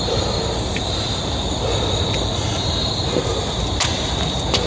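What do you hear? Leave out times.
Crickets trilling in a steady high tone.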